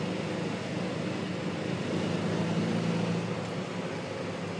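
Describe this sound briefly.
Golf cart's small engine running steadily as the cart drives along a paved street. The engine sound eases off for a while.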